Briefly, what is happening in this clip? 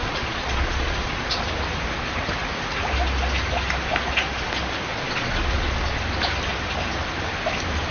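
Steady rain, drizzle mixed with heavier rain, falling as an even hiss, with scattered light ticks.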